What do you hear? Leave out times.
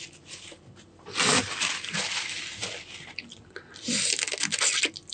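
Close-up eating of a Cajun-sauce seafood boil.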